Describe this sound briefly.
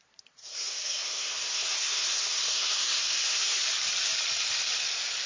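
Metal ladle stirring and scraping vegetables frying in a metal pot.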